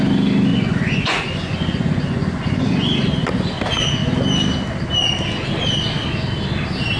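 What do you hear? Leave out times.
Small birds chirping and twittering throughout over a steady low background rumble.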